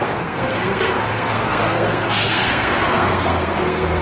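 Steady low rumble of vehicle engines, with indistinct talking mixed in.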